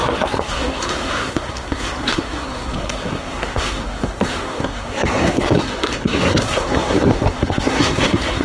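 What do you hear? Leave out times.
Wooden sticks knocking together at irregular intervals in a mock sword fight, with footsteps in snow.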